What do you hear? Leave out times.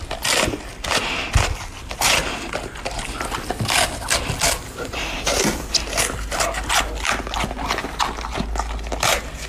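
A golden retriever eating.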